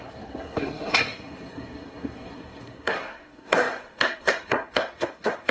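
Kitchen knife chopping a carrot on a cutting board: a quick run of about eight sharp chops at roughly four a second, starting about two and a half seconds in. A short clink comes about half a second in.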